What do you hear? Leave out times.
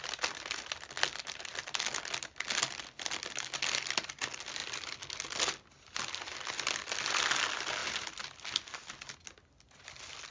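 Plastic packaging crinkling as cellophane sleeves and bubble wrap are handled and pulled apart, in irregular bursts with a few short pauses.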